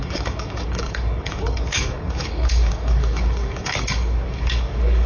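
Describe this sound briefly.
Small clicks, taps and rustles of a 120 film roll and its spool being fitted into a Pentax 67's film chamber, scattered irregularly, with a few sharper clicks of plastic or metal parts. A low steady hum lies underneath.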